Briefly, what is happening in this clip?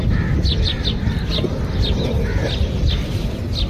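Small birds chirping.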